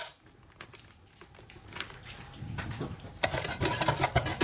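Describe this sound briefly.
Corn kernels sizzling in hot oil in an aluminium pressure-cooker pot, stirred with a metal spoon that scrapes and clinks against the pot.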